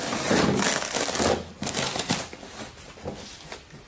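A large cardboard box being cut and pulled open with a utility knife: irregular scraping and crinkling of cardboard and packing tape, louder in the first couple of seconds and quieter after.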